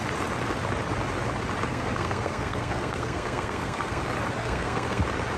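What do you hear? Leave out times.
Steady rain falling on a tent's fabric, with individual drops ticking sharply now and then.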